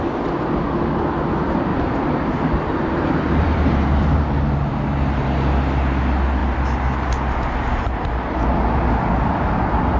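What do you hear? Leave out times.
Steady traffic noise from a busy multi-lane road.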